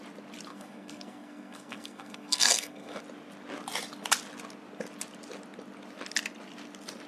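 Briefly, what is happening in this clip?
Crisp fuchka (panipuri) shells cracking and crunching in sharp, scattered bursts as they are broken open with the fingers and bitten, with chewing in between. A steady low hum runs underneath.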